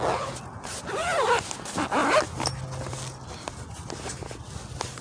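The zipper of a soft-sided fabric rifle case being pulled shut in three short strokes over the first couple of seconds, followed by lighter ticks and rustles of the case.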